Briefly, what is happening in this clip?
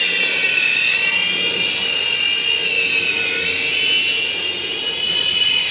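Kyosho EGG toy radio-controlled helicopter whining steadily, its small motor and rotor rising and falling in pitch as the throttle changes in flight.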